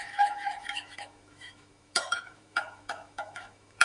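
A metal spoon stirring thick soup in a ceramic bowl. Soft scraping comes first, then a few separate clicks of the spoon against the bowl in the second half.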